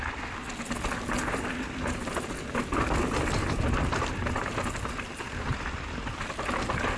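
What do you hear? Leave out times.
Mountain bike riding down a rough dirt and rock trail: tyres crunching over dirt and stones and the bike rattling with many small knocks over the bumps.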